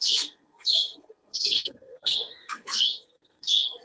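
A small bird chirping over and over, short sharp chirps about twice a second, heard through a video-call microphone.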